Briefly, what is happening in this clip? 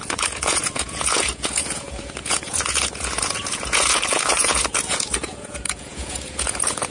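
Fishing lures and hooks clicking and rattling in a plastic tackle box as gloved hands sort through it.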